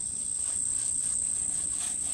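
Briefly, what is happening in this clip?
Insects calling in a steady chorus: one continuous high-pitched drone, with a few faint clicks and knocks.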